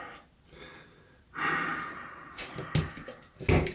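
A man breathing out heavily, with a long, noisy exhale about one and a half seconds in, after drinking six bottles of milk. A single sharp click or knock near the end is the loudest sound.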